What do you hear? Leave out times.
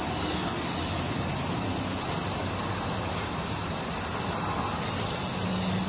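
Outdoor ambience.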